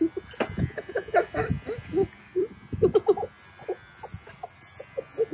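Chickens clucking: a run of short calls, with a few low knocks among them.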